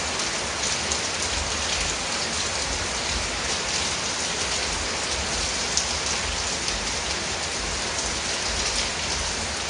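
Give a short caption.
Steady rain falling on a tiled roof and garden shrubs: an even hiss with the patter of many individual drops and a low rumble underneath.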